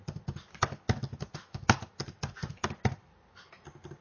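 Typing on a computer keyboard: quick, uneven key clicks, several a second, that stop about three seconds in.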